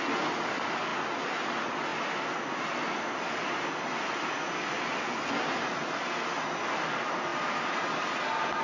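AMC-ZJK-120D paperboard edge protector production line running, a steady loud machinery noise.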